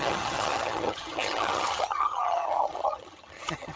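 Water splashing and churning from a swimmer's fast strokes close to the microphone. A short wavering voice cuts in a little past halfway, and the splashing dies down before picking up again near the end.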